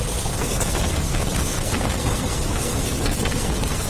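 Wind buffeting the phone's microphone at the window of a train at full speed, a steady loud rush over the train's running noise.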